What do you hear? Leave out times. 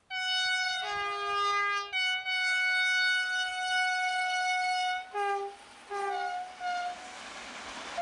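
E.494 electric locomotive giving a long horn salute as it passes.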